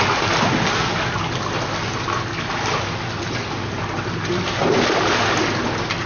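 Water sloshing and splashing in an indoor swimming pool as swimmers climb in, under a steady wash of noise.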